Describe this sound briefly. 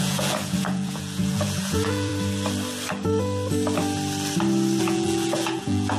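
Prawns sizzling in hot oil in a ceramic nonstick frying pan as they are stirred, with scattered clicks and scrapes of a wooden spoon against the pan.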